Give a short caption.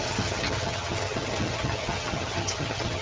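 Chana dal pakoras sizzling as they deep-fry in hot oil in an iron kadhai: a steady bubbling hiss with fine crackles throughout, over a low hum.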